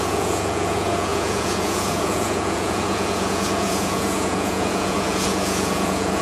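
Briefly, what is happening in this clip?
Truck-mounted carpet cleaning machine running steadily while a Mytee 8300EZ two-jet wand sprays hot water and sucks it back up from the carpet: a continuous rushing of suction and spray over the hum of the machine.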